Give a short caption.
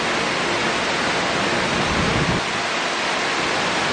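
Artificial waterfall pouring down a tall rock face: a steady, even rush of falling water.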